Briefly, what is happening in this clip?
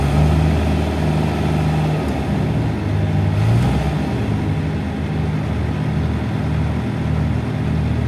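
Diesel engine of a JCB telescopic handler running steadily as it works its hydraulic boom.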